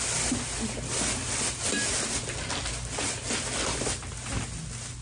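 Rustling with a few sharp clicks and knocks as haul items and their packaging are handled and set down.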